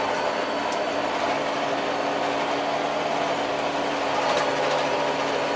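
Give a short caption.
Kubota 75-horsepower tractor's diesel engine running steadily under load, heard from inside the cab, as it pulls a 2.4 m rotary tiller through a field.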